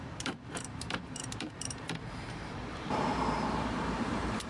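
Sharp metallic clicks as the oil drain bolt on a Yamaha TW125 engine is turned out by hand, about five in the first two seconds, then a steady rushing noise that starts about three seconds in.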